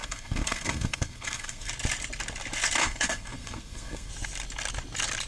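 Fingers and nails picking, pressing and scraping at the cardboard door of a chocolate advent calendar, making irregular crinkling clicks and small tearing sounds, with a sharper cluster about two and a half seconds in.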